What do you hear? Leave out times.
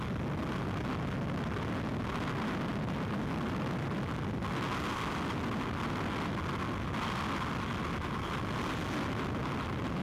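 Loud, steady roar of freefall wind across a skydiving camera's microphone.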